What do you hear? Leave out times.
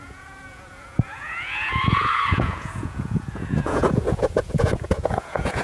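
Wild Canada lynx screaming in the woods.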